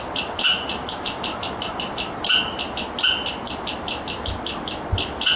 Soundscapes > Nature
Backyard squirrel
A red squirrel makes some noise on top of a fence in a backyard in the Riverdale neighbourhood in Whitehorse, Yukon on a quiet August night. This is a VERY familiar sound to anyone who lives in the area. At one point, it sounds like there are actually TWO squirrels, but only one was visible. Maybe it had magical vocal powers. Recorded on a Zoom H2n in 150-degree stereo mode.
squirrels, outdoor, whitehorse, chatter, red-squirrel, riverdale, field-recording, yukon